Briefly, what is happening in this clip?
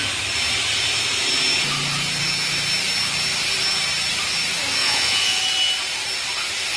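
A steady hiss, with faint voices in the background.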